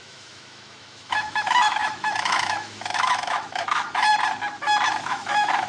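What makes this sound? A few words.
crane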